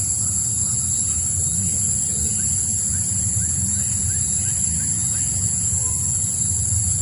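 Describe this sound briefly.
Steady insect chorus: a continuous high-pitched trill.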